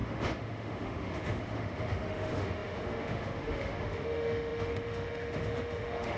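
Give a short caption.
Kintetsu 1021 series electric train (Hitachi GTO-VVVF) running, heard from inside the car: steady wheel-on-rail noise with occasional rail-joint clicks.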